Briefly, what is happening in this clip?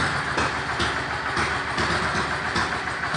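A 2005 Yamaha V Star Custom's V-twin engine.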